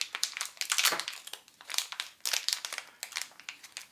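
Crinkling and rustling of blind-box pin packaging being opened by hand, an irregular run of small crackles.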